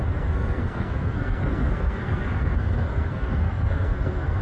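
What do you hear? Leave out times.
Steady rumble of cars passing close by on a road, mixed with the distant engines of a twin-engine business jet rolling along the runway after landing.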